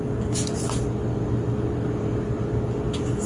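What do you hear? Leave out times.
Board game cards being flipped through by hand.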